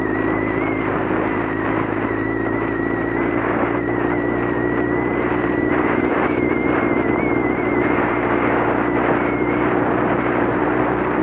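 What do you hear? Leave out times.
Motorcycle engine running at a steady cruising speed on a gravel road, over a constant rush of tyre and gravel noise with frequent small knocks from the rough surface. A thin, steady high whine runs above it.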